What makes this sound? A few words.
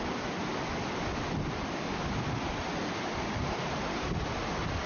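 rushing water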